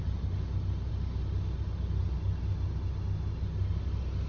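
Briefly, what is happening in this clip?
Low, steady rumble of a parked car's idling engine and air conditioning, heard from inside the cabin.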